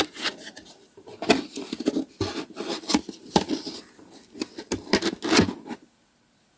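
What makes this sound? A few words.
packaging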